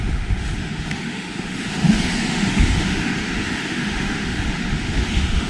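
Wind buffeting the microphone in uneven gusts, over a broad steady hiss that swells a little about one and a half seconds in.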